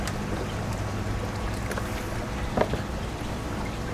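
Beef stock pouring from a carton into a cast-iron Dutch oven of chili, then a wooden spoon stirring it, with a few light clicks, over a steady low rumble.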